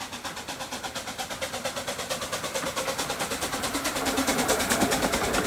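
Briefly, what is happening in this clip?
Bure Valley Railway No. 8 John of Gaunt, a 15-inch gauge steam locomotive hauling a heavy ten-coach train, approaching and passing.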